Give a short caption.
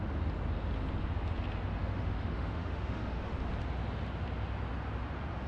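A car driving.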